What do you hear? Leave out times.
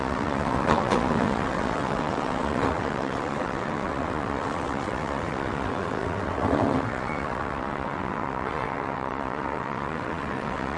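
Steady car and road-traffic noise heard from inside a car, with a few small swells.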